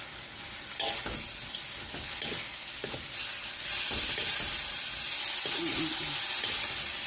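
Bean sprouts, tofu and egg sizzling in a steel wok as they are stir-fried with a wooden spatula, which knocks against the wok now and then, most sharply about a second in. The sizzle grows louder after that first knock.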